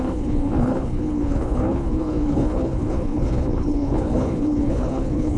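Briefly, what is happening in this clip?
Yamaha YZ250F dirt bike's 250 cc four-stroke single-cylinder engine, heard from the rider's seat with wind on the microphone, accelerating and shifting up through the gears, its pitch climbing and falling back with each shift.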